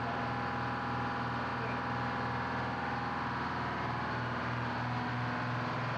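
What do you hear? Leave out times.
Engine-room machinery running steadily: a low, pulsing engine hum with several steady higher tones over it.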